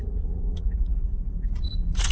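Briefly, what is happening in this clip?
Steady low rumble of road and wind noise from a moving electric car.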